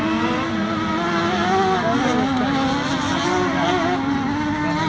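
Several autocross cars racing on a dirt circuit, their engines revving up and down at once, with overlapping pitches rising and falling as they accelerate and lift off.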